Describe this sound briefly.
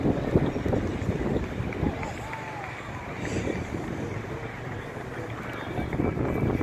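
Gusty wind buffeting the microphone over faint, indistinct voices in the distance.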